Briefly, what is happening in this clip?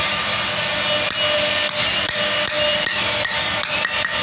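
Hand chisel struck with a wooden mallet, cutting into a carved wooden furniture leg: many quick, light taps at an uneven pace, over a steady background hum.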